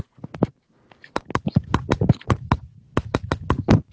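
Fingers tapping on a phone held close to the microphone: a few sharp clicks, then quick irregular runs of taps, about six or seven a second, with a short break near three seconds in.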